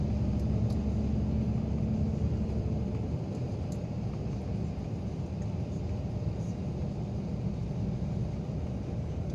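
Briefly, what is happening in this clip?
A car in motion heard from inside the cabin: a steady low engine and road drone.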